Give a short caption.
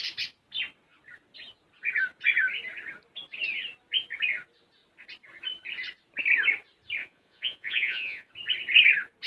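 Red-whiskered bulbuls calling.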